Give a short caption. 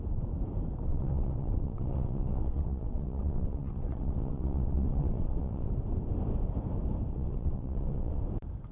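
Wind buffeting the microphone and the rumble of mountain-bike tyres on a gravel trail during a fast ride.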